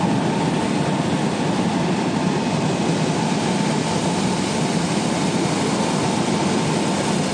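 Air-bubble vegetable washing machine running: water churning and bubbling hard in its stainless-steel tank, driven by its air supply, a steady rushing noise with a faint steady whine in it.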